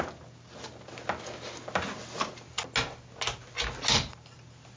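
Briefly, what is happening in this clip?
A SmallRig RC220B LED video light and its light stand being handled and set up: scattered clicks, knocks and rattles of metal and plastic parts.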